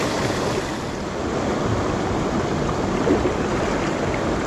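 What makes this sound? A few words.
river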